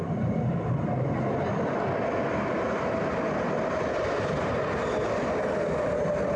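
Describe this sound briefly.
Madrid Metro train coming out of the tunnel and running into an underground station platform.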